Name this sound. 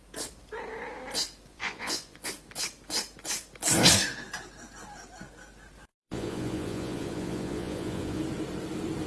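cat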